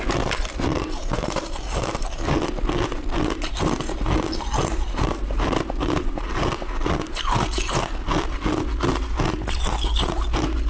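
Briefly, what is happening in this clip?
Close-miked crunching of frozen shaved ice as it is bitten and chewed: a dense, rapid run of crisp cracks.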